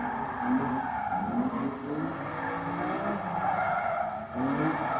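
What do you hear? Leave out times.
BMW M3 engine revving up and falling back again and again, with tyres squealing as the car is thrown around a tight cone-and-tyre course.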